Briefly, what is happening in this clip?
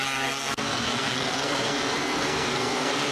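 Several 270 micro sprint cars' engines racing at high revs together.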